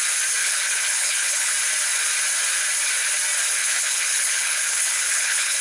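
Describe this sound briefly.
Angle grinder running under load, its dry-drilling bit grinding through hard ceramic tile: a loud, steady hissing grind with a motor whine.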